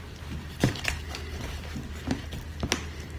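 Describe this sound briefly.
A plastic spatula stirs and folds thick batter in a plastic mixing bowl, giving soft irregular clicks and knocks of the spatula against the bowl. A low steady hum runs underneath.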